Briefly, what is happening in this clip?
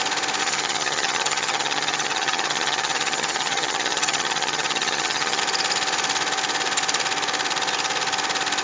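8 mm film projector running: a steady mechanical whirr and rattle with a constant whine, unchanged throughout.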